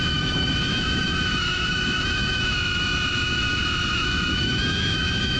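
DJI Avata FPV drone with Axis C175 brushless motors and propellers, running with a steady high whine whose pitch wavers slightly as the throttle shifts. Under it is a low rumble of strong wind on the microphone.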